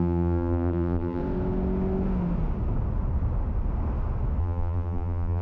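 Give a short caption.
Lowered Mazda Miata's four-cylinder engine and exhaust, heard from the cabin, pulling hard with the pitch climbing.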